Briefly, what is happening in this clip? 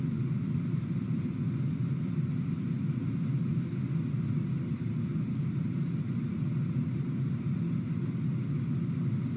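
Steady rushing noise, even in level, with no distinct sounds standing out.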